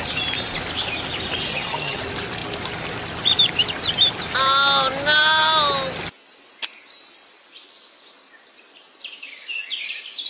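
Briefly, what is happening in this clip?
Small birds chirping repeatedly over the steady splash of water pouring from a miniature pump's outlet pipe.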